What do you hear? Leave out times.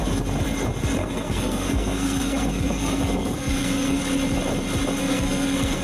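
Roadtec RP-190 asphalt paver running while it lays asphalt, a steady engine drone with one constant tone over an uneven low rumble.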